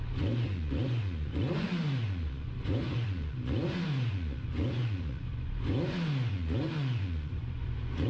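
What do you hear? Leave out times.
2023 Kawasaki Z900 SE's inline-four engine through a MIVV MK3 carbon slip-on exhaust, idling steadily.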